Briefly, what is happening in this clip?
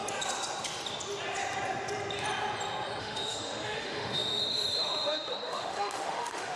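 Live basketball game sound in an echoing gym: a ball dribbling on the hardwood court and players and spectators calling out.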